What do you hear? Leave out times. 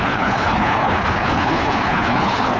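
Road noise from a motorcade of cars driving past.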